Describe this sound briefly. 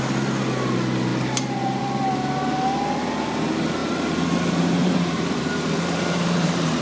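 A vehicle engine running steadily at low revs, with a thin whine above it that wavers up and down in pitch.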